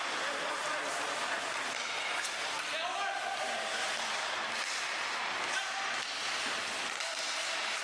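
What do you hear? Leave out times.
Ice rink practice sounds: skates scraping on the ice, frequent sharp knocks of sticks and pucks, and indistinct voices of players and coaches calling out.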